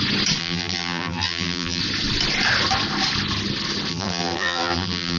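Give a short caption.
Chicken sizzling as it fries in oil in a metal karahi, stirred with a metal spatula that scrapes and knocks against the pan again and again.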